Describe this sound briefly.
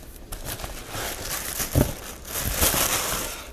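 Tissue paper crinkling and rustling in uneven bursts as it is pulled out of a cardboard shoe box.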